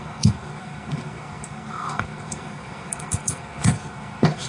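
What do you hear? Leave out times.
LEGO-compatible plastic bricks clicking as they are snapped together and handled.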